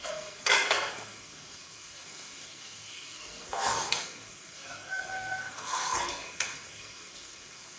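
Metal spoon clinking and scraping against a steel bowl in a few separate clatters, some with a brief ring. Under them, a faint steady sizzle of food frying in ghee in a kadai.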